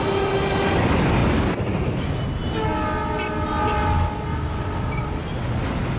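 Suburban electric commuter train running past with a rushing rumble, its horn sounding for about a second and a half near the middle; the sound fades toward the end.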